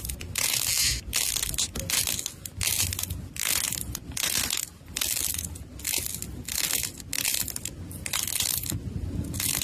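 Crunchy crackling from fingers squeezing a ball of soft clay whose dried outer skin cracks and crumples, in a string of separate bursts roughly one a second.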